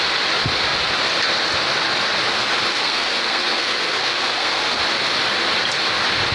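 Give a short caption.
Heavy rain falling steadily, an even hiss with a few faint low thuds scattered through it.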